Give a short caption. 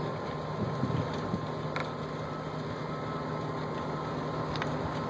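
A vehicle engine idling steadily, a low hum with a faint higher tone over a wash of background noise, with a few faint clicks.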